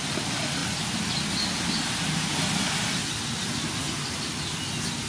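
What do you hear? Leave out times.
Steady outdoor background noise.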